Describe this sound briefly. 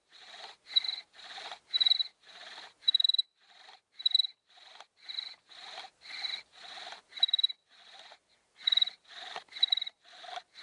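Wooden bow-drill spindle squeaking in a fireboard as the bow is sawn back and forth, one high squeak on each stroke.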